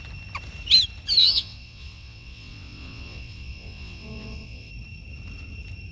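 Two short, high-pitched squeals from a young macaque, about 0.7 and 1 seconds in, each one rising and falling in pitch. Under them runs a steady high insect drone.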